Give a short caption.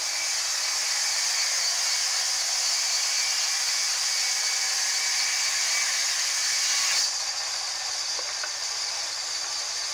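Band sawmill blade cutting lengthwise through a rain tree log, a loud steady high hiss of the running saw biting into the wood.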